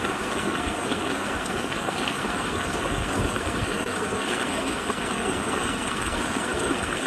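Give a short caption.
Steady rushing of a shallow, rocky river flowing.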